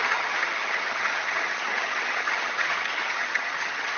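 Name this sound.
applause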